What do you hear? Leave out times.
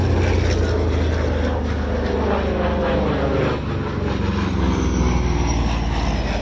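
Propeller-driven warplanes making a low flyby.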